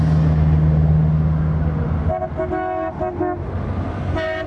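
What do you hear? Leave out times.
Passing vehicle engines drone steadily.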